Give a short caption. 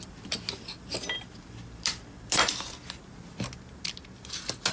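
Small metal parts of a disassembled Abu Garcia Ambassadeur 5500 DA baitcasting reel clinking and clattering as they are handled during cleaning. The clinks come in irregular clusters, a few ringing briefly.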